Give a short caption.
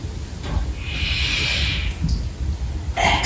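A woman's slow, controlled qigong breathing: a soft breath in.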